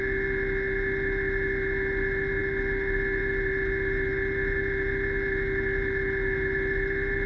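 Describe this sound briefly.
Electric underwater scooter (DPV) running at steady speed, heard underwater: a constant motor and propeller whine with several steady pitches over a hiss.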